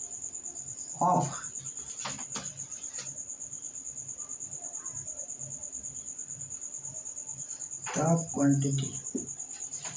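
A cricket chirping steadily, a continuous high-pitched pulsing trill. A few light clicks come about two and a half seconds in, and a man's voice murmurs briefly near the start and again near the end.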